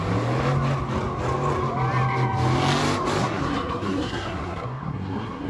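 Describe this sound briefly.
Cars drifting, with engines revving up and down at high rpm while the tires squeal in a steady, held screech.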